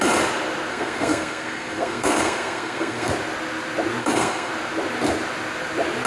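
The zoom train of a Clay Paky Sharpy Wash 330 is cycled back and forth by its motor while it is being worked free of sticking. A loud knock with a short falling motor whine comes about every two seconds, with a softer knock about a second after each.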